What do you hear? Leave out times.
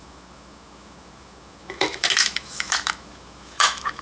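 Hard plastic capsule halves and small charms with metal rings being handled: scattered clicks and clacks.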